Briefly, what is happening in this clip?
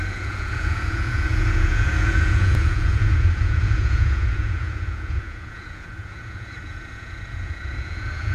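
Maxi-scooter engine heard from on board while riding, with heavy wind buffeting on the microphone.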